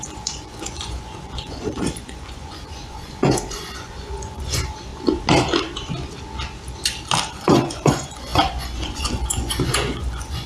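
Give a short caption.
Close-up eating: a metal spoon and fork clicking and scraping against a tabletop at irregular intervals, with chewing of mouthfuls in between.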